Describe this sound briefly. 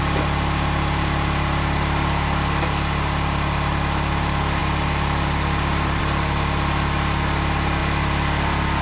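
Small engine of a log splitter running steadily.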